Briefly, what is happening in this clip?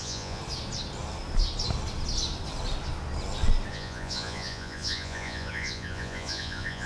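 Small birds chirping over and over in short, high calls.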